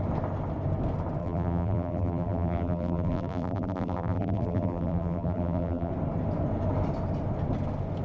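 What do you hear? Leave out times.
Hino PDG-KV234N2 city bus running along the road, its diesel engine droning steadily, with a few faint knocks and rattles.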